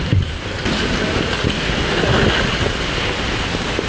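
A person moving quickly over dry leaf litter: rustling and footfalls, with steady rumbling noise on a body-worn camera's microphone and a couple of sharp knocks.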